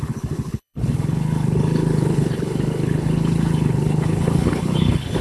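Motorcycle engine running steadily with an even low hum; the sound cuts out for a split second about half a second in.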